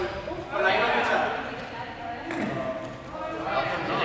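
Indistinct voices of a group of people talking in a large, echoing sports hall, with one short sharp knock about two and a half seconds in.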